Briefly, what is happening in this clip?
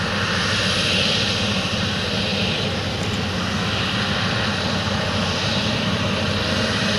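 Challenger MT775E tracked tractor's diesel engine running steadily under load as it pulls a ten-furrow plough through stubble.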